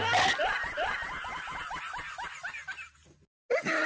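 Laughter: a run of quick, high-pitched snickers repeating several times a second, fading and cutting off suddenly about three seconds in. Another burst of laughter starts just before the end.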